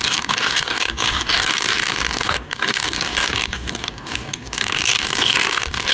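Plastic blind-bag packaging crinkling and rustling as it is torn open and handled, in bursts of crackle with short pauses about two and a half and four seconds in.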